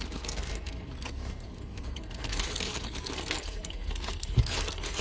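Car interior with the vehicle's steady low rumble, over which come scattered light rustles and clicks. One sharp thump sounds about four and a half seconds in.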